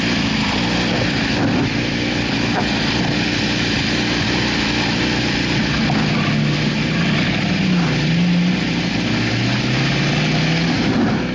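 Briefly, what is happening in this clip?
Yamaha YZF-R6's inline-four engine idling steadily.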